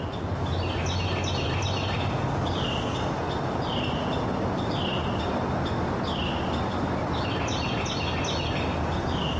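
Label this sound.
bird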